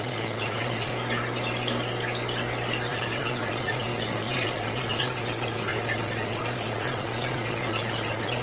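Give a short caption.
Reef aquarium water circulation: steady trickling and dripping water with a constant low hum underneath.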